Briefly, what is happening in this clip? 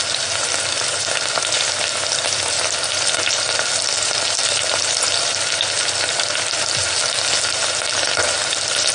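Vegetables stir-frying in a hot pan.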